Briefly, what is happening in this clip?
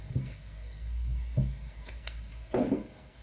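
Paper crafting by hand.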